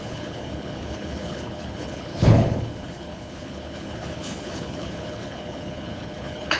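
Shredded boiled chicken tipped from a glass bowl lands on boiled potatoes in another glass bowl with one soft thud about two seconds in. Two light clicks come near the end, over a steady low hum.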